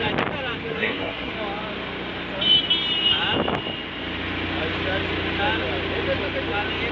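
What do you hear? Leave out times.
Steady hum of a moving road vehicle with passing traffic, heard from inside an open-sided vehicle, with indistinct voices now and then.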